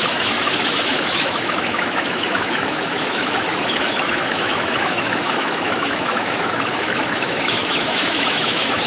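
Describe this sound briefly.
Rocky mountain stream rushing steadily over stones, an even, unbroken water noise.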